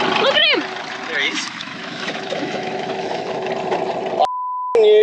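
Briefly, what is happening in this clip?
Water splashing and sloshing against the side of a small aluminium boat.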